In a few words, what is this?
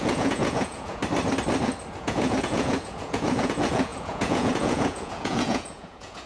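passing train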